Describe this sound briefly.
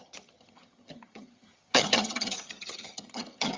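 Padlock and steel ammo can lid clicking and clanking as the padlock is worked through the hasp and the lid latch handled.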